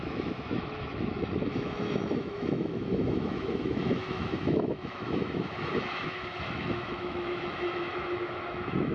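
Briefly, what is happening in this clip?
Boeing 747-400's four turbofan engines running loud on the runway during its landing roll, a steady jet rumble.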